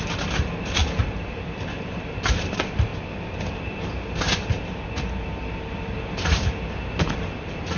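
Crisp baked rolled tortillas being lifted off a foil-lined baking tray onto a paper plate: aluminum foil crackling and the rolls clacking together in about six short bursts.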